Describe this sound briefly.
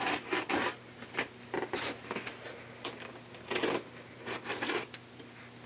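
Cardboard box being handled and opened by hand: scattered light taps, scrapes and rustles of cardboard.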